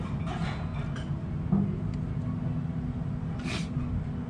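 Steady low rumble of room noise, with light clicks of chopsticks and a ramen spoon against the bowl, the sharpest about three and a half seconds in.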